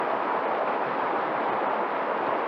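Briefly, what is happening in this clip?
Shallow stream rushing over rocks and stones: a steady, even rush of water.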